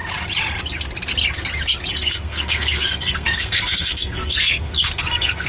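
A flock of budgerigars chattering: a dense, unbroken run of short, high chirps and squawks.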